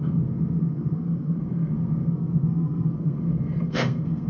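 Steady low room hum, with one short, sharp noise about four seconds in.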